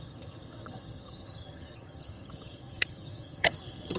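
Pens being handled over the paper: two sharp clicks about two-thirds of a second apart, then a softer rattle of clicks, as the colouring pencil is set down and a marker pen is picked up, over faint background noise.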